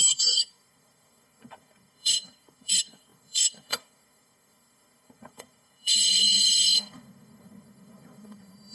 When you select the program on my dishwasher, there is this cool bip. A retro sci-fi vibe.